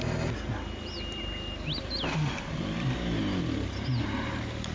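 Outdoor ambience: a steady low engine hum that cuts away about half a second in and comes back near the end, with a few short bird chirps in between.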